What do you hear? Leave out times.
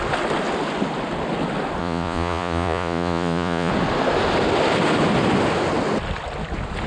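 River water rushing and splashing around an inflatable canoe in small whitewater rapids, with wind buffeting the microphone.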